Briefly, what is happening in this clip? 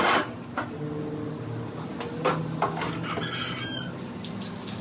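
Water poured from a plastic bucket onto hanging potted plants, with a few sharp knocks of the bucket. Animal calls sound several times in the background.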